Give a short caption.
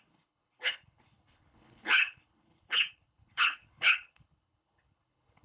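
Pomeranian barking.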